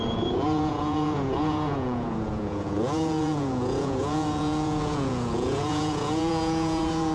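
Small pee-wee dirt bike engine heard from on board the bike, revving up and down repeatedly as the throttle is opened and closed along the trail. Its pitch rises and falls several times and is held highest for about a second near the end.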